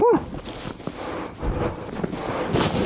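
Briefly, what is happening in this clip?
A foil-faced bubble-wrap insulation sheet crinkling and rustling as it is spread out over snow and sat on.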